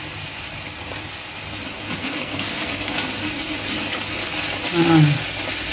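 Kuih kicap batter deep-frying in hot oil in a wok, a steady sizzle that grows somewhat louder about two seconds in. A brief voice sound comes near the end.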